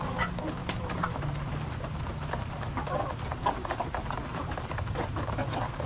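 Pigeons cooing, a low steady murmur, with scattered small ticks and taps over it.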